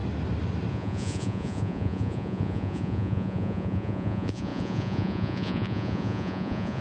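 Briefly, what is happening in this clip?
Steady roar of engine and airflow noise inside the cabin of an Airbus A380 in flight, with a few faint clicks.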